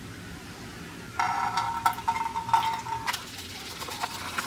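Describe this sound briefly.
A gloved hand rubbing a liquid finish over a thin wooden panel in a metal tray, with a squeaky, scratchy swishing.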